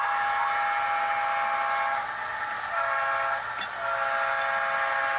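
Multi-chime diesel horn of a sound-equipped HO scale model of a Rio Grande PA passenger locomotive, blowing a chord of several notes: a long blast, a short one about three seconds in, then another long blast.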